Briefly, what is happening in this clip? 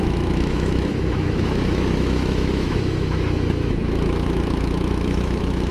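Small petrol go-kart engine running under load, its pitch rising and falling as the kart speeds up and slows through the corners, with other karts' engines close by.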